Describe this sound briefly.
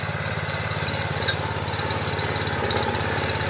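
Small Honda petrol engine on a walk-behind power weeder running steadily, a fast, even putter.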